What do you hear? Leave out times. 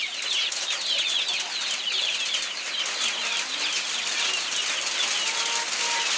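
A flock of free-range chickens feeding, with many young birds peeping continuously in short, high, falling chirps.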